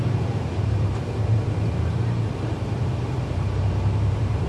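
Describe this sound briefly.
Cummins ISL9 six-cylinder diesel of a 2011 NABI 40-SFW transit bus running under way, heard from inside the bus as a steady low drone that grows a little louder over the stretch.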